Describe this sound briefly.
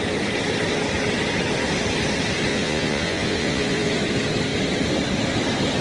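Articulated dump truck's diesel engine running steadily under load as it drives through shallow river water, with a faint steady whine and the wash of water around the wheels.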